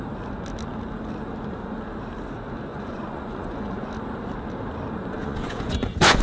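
Steady road and engine noise inside a moving car, then a sudden loud bang about six seconds in as the car is hit in a collision.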